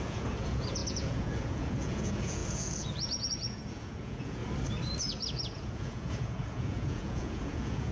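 A small songbird singing three short phrases of quick, high notes, over a steady low rumble.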